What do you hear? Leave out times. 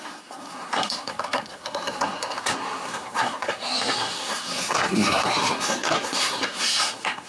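Plastic bottom cover of an Acer laptop being set back onto the chassis and pressed down by hand: a run of sharp clicks and knocks as the cover's clips snap into place.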